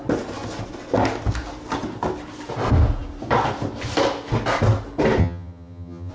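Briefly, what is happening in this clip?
Cardboard trading-card boxes and cards being handled on a table. There is an irregular run of taps and knocks with sliding, scraping rustles, and a few louder knocks as boxes are set down and a lid is lifted.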